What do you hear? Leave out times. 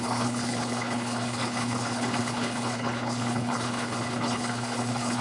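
Milling machine spindle running at 1,000 RPM, with a steady motor hum and drive noise, while a Starrett 827B edge finder spins in the collet.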